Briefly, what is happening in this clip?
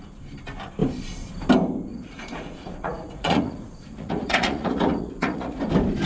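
Rusty hood of a 1966 Ford F350 being worked up and propped open: a string of creaks from the hood and its hinges, with half a dozen sharp metal knocks and clanks from the metal pole bracing it.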